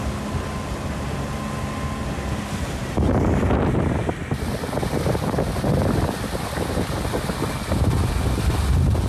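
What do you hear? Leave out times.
Wind buffeting the microphone on a moving motorboat, with water rushing in its wake.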